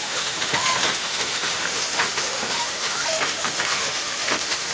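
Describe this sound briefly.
Hailstorm: hailstones and rain pelting a wet concrete courtyard. A steady hiss is dotted with many sharp clicks from individual stones striking.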